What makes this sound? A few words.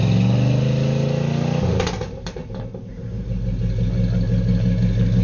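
car engine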